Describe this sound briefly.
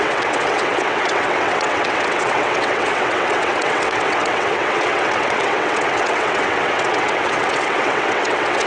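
River flowing with a steady rush, with a fine crackle of many small ticks over it.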